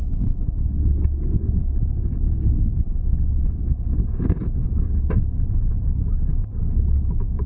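Ford Mustang rolling across a rough, unpaved field, heard from inside the cabin: a steady low rumble with a few sharp knocks, about 1.5, 4.5 and 5.5 seconds in.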